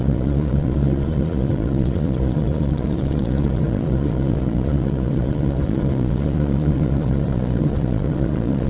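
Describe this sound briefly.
A river boat's engine running steadily with a low, even hum.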